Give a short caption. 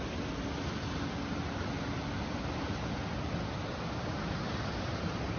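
The Canisteo River in flood, fast muddy water rushing and churning in a steady, loud wash of noise.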